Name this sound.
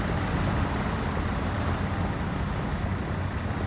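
truck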